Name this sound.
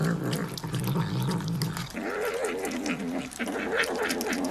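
cat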